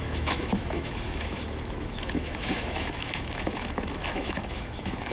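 Hands tearing and picking at the corner of a tough corrugated cardboard courier box: faint scattered crackles and scrapes, with one sharp click about three and a half seconds in.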